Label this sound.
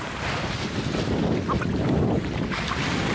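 waves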